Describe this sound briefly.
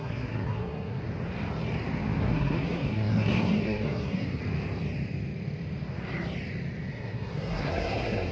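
Road traffic passing one after another: motorbike and car engines rising and falling as each goes by, over a steady hum of traffic.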